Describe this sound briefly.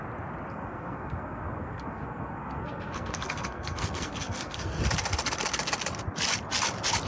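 Fishing reel ticking rapidly in two spells.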